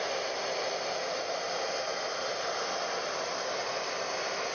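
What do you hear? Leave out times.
A plunge router runs at full speed together with the dust-extraction vacuum, taking a very light surfacing pass over an end-grain cutting board.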